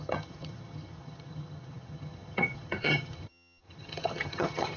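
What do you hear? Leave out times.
A sandwich is pushed off a wooden spatula into a hot Selecline electric sandwich toaster, with a few knocks and scrapes on the plates and plastic.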